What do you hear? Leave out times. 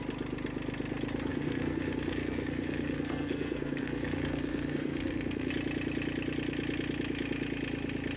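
Old Kubota diesel tractor engine running steadily as the tractor drives along, with a fast, even pulse of firing strokes. A few faint clicks and rattles sound over it.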